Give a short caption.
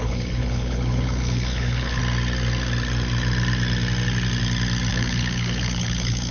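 Diesel engine of a Sumitomo SH long-reach excavator running steadily as it works.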